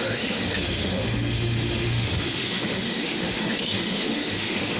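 Kitchen tap running steadily into a stainless steel sink, the stream splashing over a split-open ribbonfish held in the hands as the blood is rinsed out of its belly cavity.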